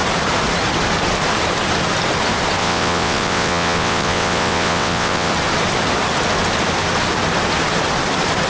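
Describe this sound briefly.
Rocky waterfall pouring over stones: a steady, unbroken rush of falling and splashing water.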